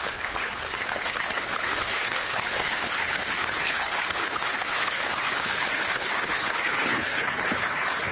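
Audience applauding: many hands clapping together in a steady, dense patter that eases off at the very end.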